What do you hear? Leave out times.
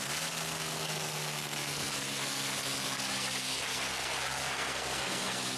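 Motorcycle engine on track at speed, with wind rushing over the mic.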